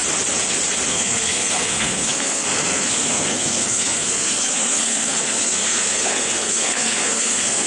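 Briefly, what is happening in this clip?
Steady rain falling on a wet yard and tiled porch: an even hiss with many small drop hits throughout.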